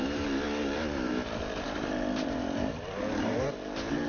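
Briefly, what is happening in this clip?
Enduro dirt bike engine revving up and down as it rides a trail.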